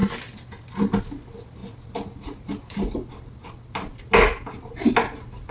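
Scattered light clicks and knocks of flat-pack furniture parts and screws being handled during assembly, with one sharp knock about four seconds in.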